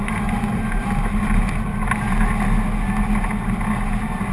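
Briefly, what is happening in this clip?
Steady rushing and buffeting of airflow over the microphone of a hang glider in flight.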